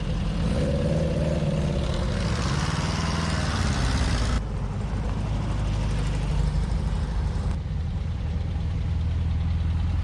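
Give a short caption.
Air-cooled Volkswagen flat-four engines of a VW camper bus and Beetles driving slowly past one after another.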